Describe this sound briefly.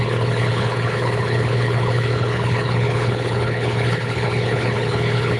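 New Holland Clayson combine harvester running steadily while cutting rice, its diesel engine and threshing machinery making a constant drone with a strong low hum.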